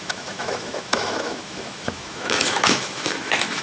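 Bicycle Table Talk playing cards being handled and spread by hand: faint scattered card slides and soft clicks, with a small cluster of louder clicks about two and a half to three and a half seconds in.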